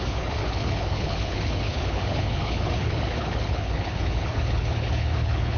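Heavy diesel engine running steadily, a low rumble with no change in pitch.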